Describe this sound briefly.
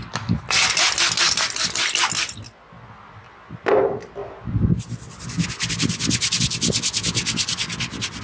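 Fingers rubbing and scrunching through oiled hair against the scalp during a head massage.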